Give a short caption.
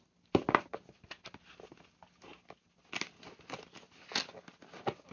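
Handling noise from unpacking: gloved hands lifting a cordless nail drill out of a foam-lined cardboard box.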